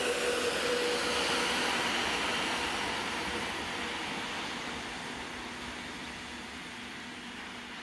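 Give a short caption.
Metro Trains Melbourne X'trapolis electric suburban train moving away along the platform.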